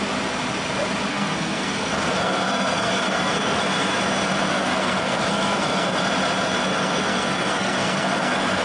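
3.6-litre V6 (Pentastar) engine of a 2012 Jeep Grand Cherokee idling steadily, heard from over the open engine bay. The sound grows a little louder, with a faint whine entering, about two seconds in.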